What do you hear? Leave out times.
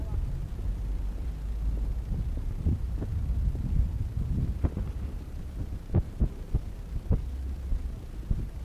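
Wind buffeting the camera microphone.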